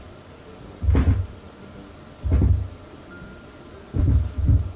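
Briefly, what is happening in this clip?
Fingertips drumming on a cloth-covered table: about nine short, soft thumps at uneven intervals.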